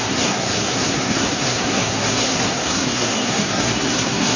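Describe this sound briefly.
Warp knitting machine running at speed as it knits balcony-screen net, a loud, steady, very fast mechanical clatter that never lets up.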